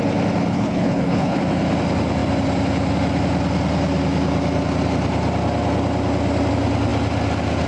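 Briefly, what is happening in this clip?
Chevrolet 350 Vortec V8 idling steadily, its exhaust not yet welded up and only hung loose on the manifolds.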